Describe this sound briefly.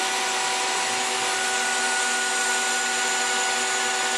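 Handheld router serving as the spindle of a homemade CNC machine, running at full speed while it mills a groove into a wood-veneered board: a steady whine with hiss.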